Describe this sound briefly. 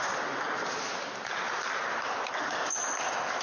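Table tennis ball clicking sharply off the table and rackets again and again.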